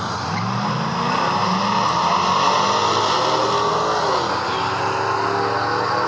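Ram TRX's supercharged 6.2-litre Hemi V8 running as the truck creeps forward, its pitch rising about half a second in and dipping briefly near the end, with a steady hiss over the engine note.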